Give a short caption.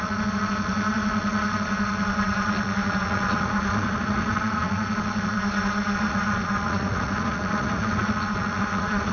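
DJI F450 quadcopter's brushless motors and propellers humming steadily in flight, heard close up from a camera mounted on the airframe. A strong low drone with a few higher tones that waver slightly.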